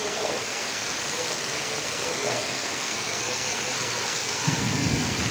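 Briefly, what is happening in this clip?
Heavy rain pouring steadily onto trees and a wet tiled courtyard, a dense even hiss that grows slightly louder over time.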